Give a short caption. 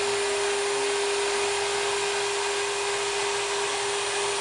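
Milwaukee router working as a DIY CNC machine's spindle.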